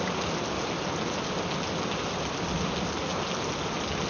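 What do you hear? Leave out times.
Gentle rain falling steadily, an even, unbroken hiss of many drops with no change in strength.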